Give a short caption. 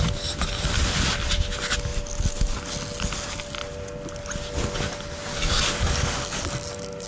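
Steady electric hum of the boat's bow trolling motor moving the boat along, under gusts of wind rush and scattered knocks and scuffs on the deck.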